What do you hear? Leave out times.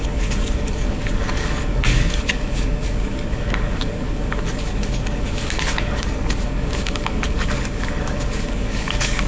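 Origami paper rustling and crinkling faintly as hands fold and crease it, with scattered small clicks of the paper.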